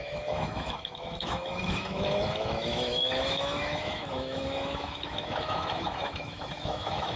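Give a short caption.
BMW S1000XR's inline-four engine pulling away through the gears, its pitch climbing and dropping back at each of several upshifts.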